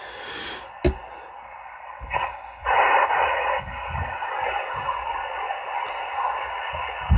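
Malachite DSP SDR shortwave receiver's speaker playing 20-metre band noise in upper-sideband mode: a steady, thin hiss, with a louder rush of static about two and a half seconds in. A couple of soft knocks.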